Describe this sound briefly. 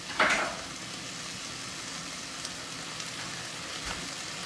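Shaved beef and melted cheese sizzling softly on an electric griddle turned down to warm: a low, steady frying hiss.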